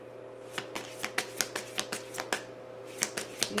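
A deck of tarot cards shuffled by hand: quick runs of sharp card clicks and slaps, with a short pause in the middle.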